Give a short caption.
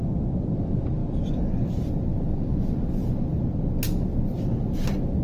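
Steady low machine rumble.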